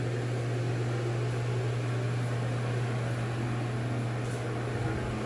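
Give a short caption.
Steady low hum with air noise from a running ventilation or air-conditioning fan.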